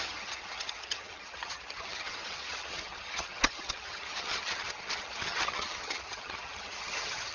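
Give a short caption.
Nylon tent fly rustling and scraping as it is handled at a corner.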